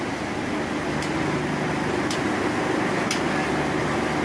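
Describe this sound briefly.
Steady machinery drone at a drilling rig.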